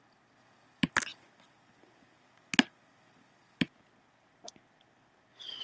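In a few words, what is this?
computer mouse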